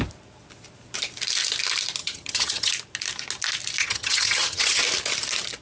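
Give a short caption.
Foil Pokémon TCG booster pack wrappers being torn open and crinkled by hand, in three bursts of sharp crackling and tearing with quieter pauses between.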